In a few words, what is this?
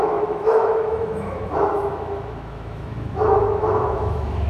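dog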